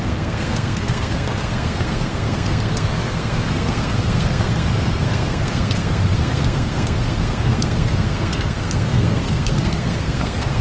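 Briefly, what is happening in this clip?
Light rain falling softly against a window as a steady hiss of drops.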